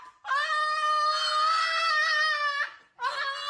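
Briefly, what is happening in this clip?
French bulldog howling in long, drawn-out calls.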